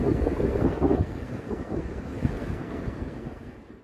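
Wind rushing over the microphone with the rumble of heavy surf, fading out to silence near the end.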